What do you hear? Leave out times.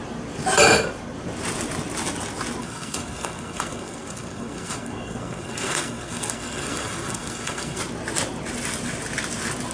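Metal slotted spoon scraping butter onto plastic wrap.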